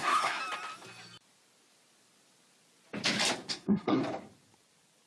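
Knocks and clatter from cats jumping and landing: one burst at the start as a cat crashes into a cardboard box, and a second group of bangs a little past two and a half seconds in.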